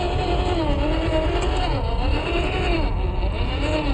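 Electric motor and gearbox of a WPL Toyota FJ40 scale RC crawler whining as it climbs, the pitch rising and falling about once a second with the throttle, over a steady low rumble.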